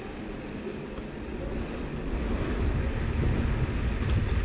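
Wind buffeting the microphone and low rumble while riding a mountain bike, growing louder about two seconds in.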